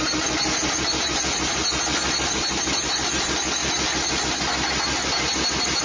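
Hydraulic hammer of a crash barrier post-driving machine pounding a steel post into hard soil, a rapid, steady hammering that stops suddenly about five and a half seconds in, leaving the machine's engine running more quietly.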